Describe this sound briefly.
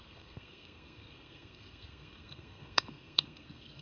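Roasted palm fruit's stringy flesh being pulled apart by hand: mostly quiet.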